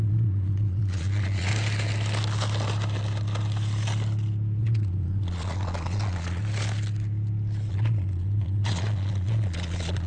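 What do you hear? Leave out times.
A loud steady low hum throughout, with three bursts of rustling and crunching as takeout food is handled and loaded into the mesh bait basket of a wire cage trap.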